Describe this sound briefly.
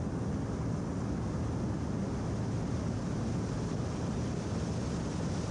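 Combine harvester with a corn head running over a camera set low in a corn row: a loud, steady rumble and rush of machinery and snapping stalks.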